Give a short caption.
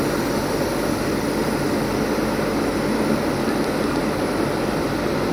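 Steady rumbling noise of rail traffic at a station.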